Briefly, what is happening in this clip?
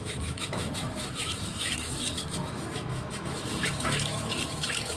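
An empty medicine blister pack rubbed hard against the bottom of a stainless steel pot, a rapid scratchy scrubbing that scours off stuck-on milk and tea residue.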